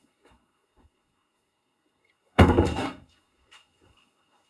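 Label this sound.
door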